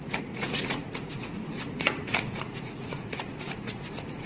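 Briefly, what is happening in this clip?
A small deck of word cards being shuffled by hand: an irregular run of soft card flicks and clicks.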